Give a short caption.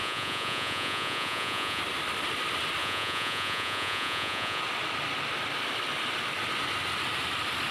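Water pouring steadily over a low weir, a constant rushing noise.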